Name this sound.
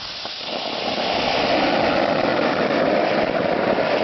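fountain firework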